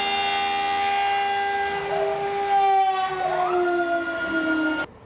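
CNC router spindle whining steadily while a 90-degree V-bit chamfers the tip of a turned wooden cane blank; the whine sags slightly in pitch and cuts off abruptly about five seconds in.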